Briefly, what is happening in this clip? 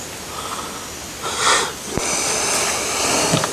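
Kayak being paddled on a still creek: scattered knocks of the paddle and hull and a couple of swishes of water, with a few short, high whistles in the background.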